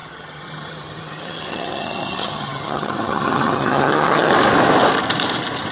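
Škoda Felicia being driven hard on a dirt track, its engine growing louder as it approaches and then passing close with a loud rush of tyre and dirt noise about four seconds in, before fading away.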